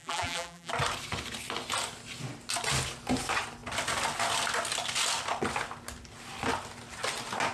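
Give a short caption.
Cardboard jigsaw puzzle pieces rustling and clattering as hands stir and sort them in their box.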